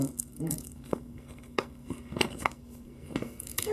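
Paper release cover being peeled back from a sticky diamond painting canvas, giving a series of short crackles and rustles.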